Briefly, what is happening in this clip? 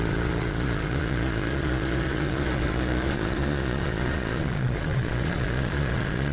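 Motorcycle engine running steadily while riding along an open road.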